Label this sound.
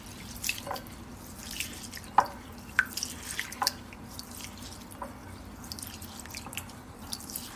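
rice washing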